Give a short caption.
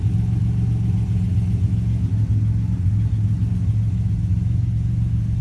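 Turbocharged 4.1-litre stroker Buick V6 of a 1987 Regal Turbo T idling steadily.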